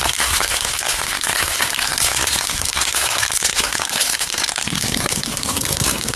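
Hailstorm: a steady, dense crackle of hailstones pelting the gravel, grass and the rider, with a low rumble underneath that grows stronger about two thirds of the way through.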